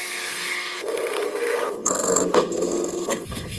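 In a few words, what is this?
power saw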